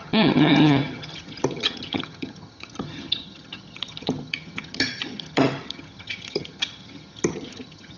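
Metal fork clinking and scraping in a small glass bowl as food is scooped up: a sharp click at the start, then scattered light clicks and scrapes, the loudest about four and a half seconds in. There is a short sound of the voice near the start.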